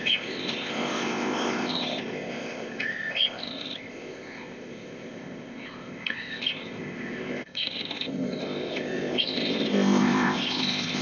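Prinias (prenjak) calling back and forth, short sharp chirps with quick up-and-down glides, in groups every second or two. A vehicle engine hums underneath, rising about nine and a half seconds in.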